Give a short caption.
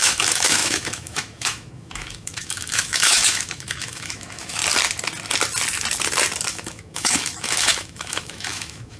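Foil wrappers of Panini Mosaic football card packs crinkling in irregular bursts as the packs are handled and torn open.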